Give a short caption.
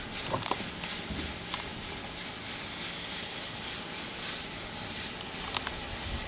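Hissing spray from a soft-wash hose wand wetting a clay tile roof.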